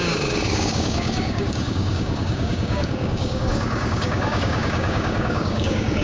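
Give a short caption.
Construction machinery engine running steadily.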